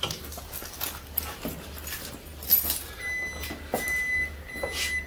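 A refrigerator's power cord is plugged into a wall outlet, with light knocks and footsteps on a hard floor. About three seconds in, a steady high-pitched whine starts as the refrigerator powers up, over a constant low hum.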